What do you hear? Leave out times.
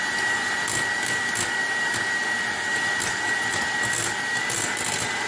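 Electric hand mixer running steadily, its twin beaters whisking egg yolks in a glass bowl while oil is added little by little, giving a steady high motor whine with occasional sharp clicks.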